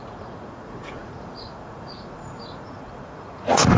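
Golf driver striking a ball off a practice mat: one loud, sharp crack near the end. Before it, a few faint high bird chirps over a quiet garden.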